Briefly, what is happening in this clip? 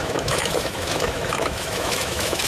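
Outdoor field recording.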